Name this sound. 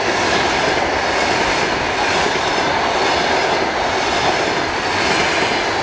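passenger train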